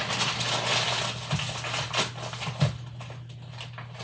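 Kitchen utensil scraping and chipping at a rock-hard block of brown sugar. A gritty scraping runs for about two seconds, then comes a few sharp knocks, then quieter scraping.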